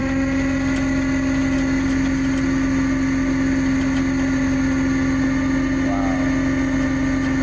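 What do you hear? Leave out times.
Tow truck's engine and hydraulic winch running steadily under load while winching a car up out of a ditch.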